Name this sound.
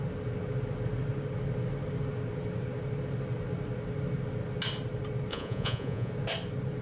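range hood fan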